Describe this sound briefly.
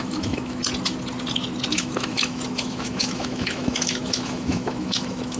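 Close-miked biting and chewing of fried chicken lollipops.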